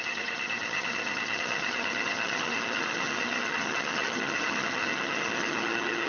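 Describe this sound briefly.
Clausing lathe running while a parting (cutoff) tool is hand-fed into spinning 7/8-inch aluminum bar stock.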